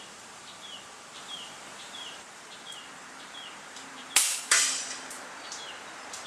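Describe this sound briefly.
A .22 FX Bobcat PCP air rifle fires.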